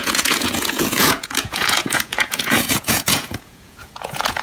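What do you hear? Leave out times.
Microwave popcorn packaging crinkling and rustling as it is handled, in irregular spells of dense crackle with short pauses between them.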